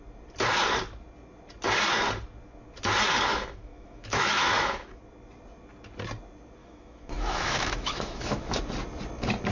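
Ninja Fit 700-watt personal blender pulsing salsa: five short bursts of the motor and blade, about one a second, each stopping as the push-down cup is let up. From about seven seconds in, knocks and scraping as the chopped salsa is tipped out of the blender cup into a glass bowl.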